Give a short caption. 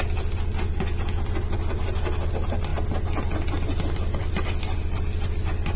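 Spatula scraping and pushing around the edges of an omelette in a frying pan, in small scratchy strokes over a steady low hum.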